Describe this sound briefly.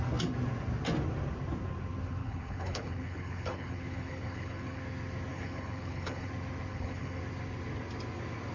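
Diesel engine of a Vögele Super 1800-3i asphalt paver running steadily with a low hum.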